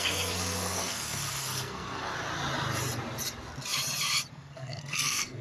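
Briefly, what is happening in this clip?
Aerosol cleaner spray hissing into a sooty car engine intake part, flushing dirt out of its holes: one long hiss.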